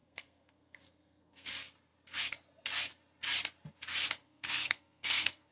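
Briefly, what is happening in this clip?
Two wire-bristled dog brushes drawn against each other to card shed dog fur.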